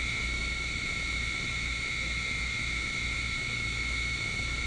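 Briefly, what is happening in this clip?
A steady high-pitched whine over a low electrical hum, unchanging throughout.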